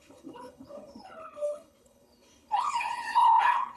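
Bluetick coonhound puppies whimpering softly, then one gives a loud, long whining howl that starts about three seconds in.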